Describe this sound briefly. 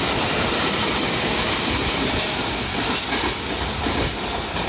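JR West electric train leaving the station: steady running noise of wheels on rails.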